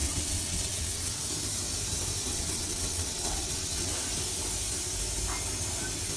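Sheet-metal forming press and workshop machinery running: a steady loud hiss over a low hum, with no distinct strikes.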